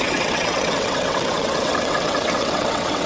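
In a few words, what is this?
truck engine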